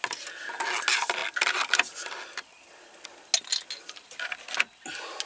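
A run of sharp plastic clicks, taps and rubbing from hands working at a 2003 Toyota Tacoma's dash trim, as the heater control knobs are pulled off their metal shafts.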